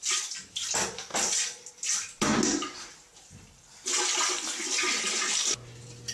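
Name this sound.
toilet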